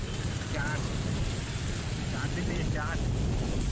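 Wind buffeting the microphone and road noise from a moving motorbike, a steady low rumble, with brief snatches of voices about a second in and again around three seconds in.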